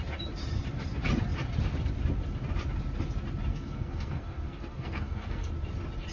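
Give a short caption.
Inside a city bus on the move.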